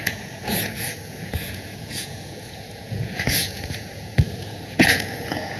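Computer mouse clicks and short breathy puffs close to the microphone, scattered over quiet room tone, with a sharp click about four seconds in and the loudest one just after it.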